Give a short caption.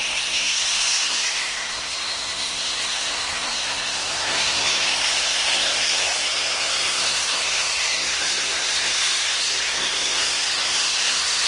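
NSW 35-class steam locomotive 3526 running through with a steady hiss of steam.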